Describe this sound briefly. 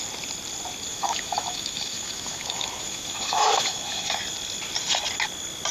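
Hot sausages frying in oil in a steel canteen cup over an alcohol burner: an irregular sizzle of crackles and pops.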